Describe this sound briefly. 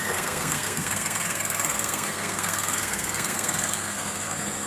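Märklin H0 model trains running on the layout: a steady rolling rattle of wheels on the track with the hum of the locomotive motors.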